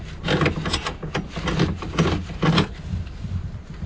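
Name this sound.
hand tool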